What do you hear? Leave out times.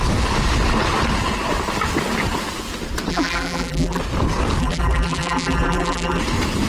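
Wind buffeting the microphone during a mountain-bike descent, over a low rumble of tyres on rough dirt. Frequent short clicks and knocks come from the bike jolting over bumps.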